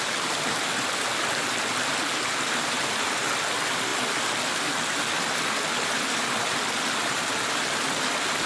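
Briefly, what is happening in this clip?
A small stream rushing over rocks in a white-water cascade, a steady rush.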